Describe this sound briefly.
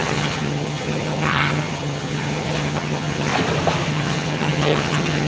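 Water sloshing and dripping as fish spawn are scooped with a bowl from a cloth net held in a shallow tank, with a few short splashes.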